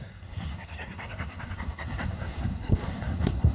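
A dog panting, faint and rhythmic, with a few sharp knocks near the end.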